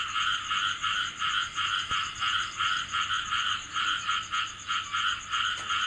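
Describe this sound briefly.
A chorus of many frogs calling in rapid, pulsing croaks that overlap almost without a break, with a steady high whine above them.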